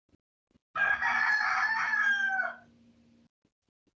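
A single loud, drawn-out animal call, lasting almost two seconds, its pitch falling away at the end. It comes in over a video call with a faint low hum that stops shortly after the call.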